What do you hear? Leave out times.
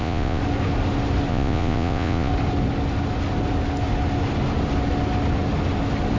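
Combine harvester and tractor running steadily while harvesting corn: a constant heavy machinery drone with two steady hums.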